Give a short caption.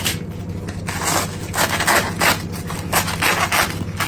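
A knife sawing through the crust of a freshly baked bread roll.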